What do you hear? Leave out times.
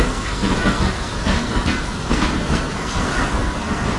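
Steam-hauled passenger train passing.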